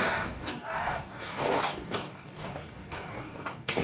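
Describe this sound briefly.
Close-up eating sounds of spicy instant ramen noodles eaten by hand: wet chewing and slurping in uneven bursts, with sticky sounds of fingers working the noodles.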